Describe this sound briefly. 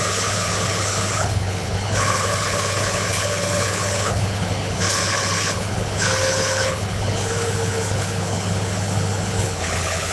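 CNC lathe turning a metal bar in repeated passes: a steady hiss and whine from the cut over the spindle's low hum.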